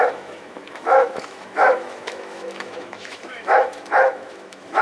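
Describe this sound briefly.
German shepherd barking repeatedly, in quick runs of two to four loud barks separated by short pauses.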